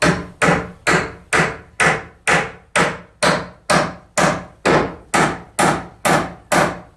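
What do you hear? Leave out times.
Hammer pounding on the wood framing overhead.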